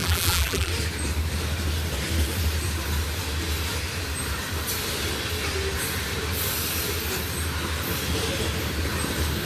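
Loaded covered hopper cars of a grain train rolling past, a steady loud rumble of steel wheels on the rails.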